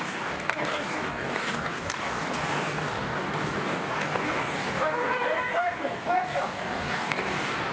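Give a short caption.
Ice hockey play: skate blades scraping the ice and sharp clacks of sticks and puck.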